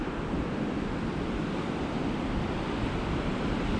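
Small surf waves washing up onto a sandy beach in a steady hiss, with wind rumbling on the microphone.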